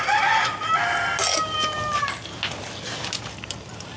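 A rooster crowing once, a call of about two seconds that ends on a long, slightly falling note. A ladle clinks against the pot about one and a half seconds in.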